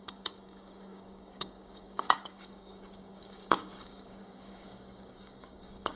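Scattered sharp clicks and taps, the loudest about two and three and a half seconds in, from fingers handling an Arduino CNC Shield V3 board and pushing a limit switch's jumper-wire connector onto its header pins.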